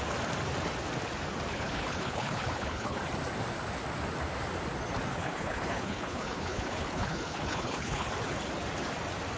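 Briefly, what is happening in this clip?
Whitewater creek rushing steadily over rocks and rapids.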